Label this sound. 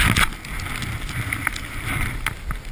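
camera handling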